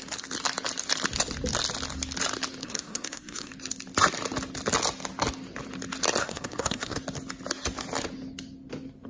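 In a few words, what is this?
card pack wrapper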